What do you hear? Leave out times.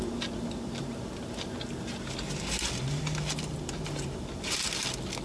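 Close-up chewing and biting of a soft sub sandwich, with scattered small clicks.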